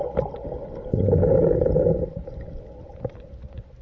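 Muffled underwater rumble and gurgling of water around a submerged camera, swelling about a second in and fading after another second, with scattered small clicks.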